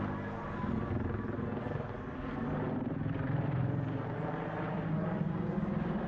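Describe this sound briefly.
AH-64D Apache attack helicopter flying a display manoeuvre: a loud, continuous drone of its main rotor and twin turboshaft engines.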